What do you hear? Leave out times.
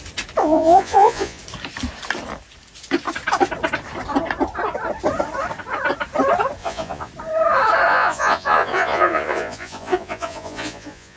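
Silkie chickens clucking softly.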